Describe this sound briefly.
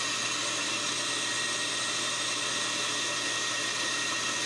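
Brake lathe running steadily, with its twin cutting bits skimming both faces of a spinning brake rotor on fast feed. The sound is a steady whir with a high ringing tone running through it.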